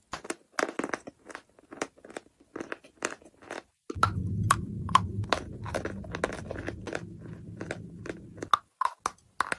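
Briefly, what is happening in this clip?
Lumps of chalk being bitten and chewed right at the microphone: a steady run of dry, sharp crunches and crackles.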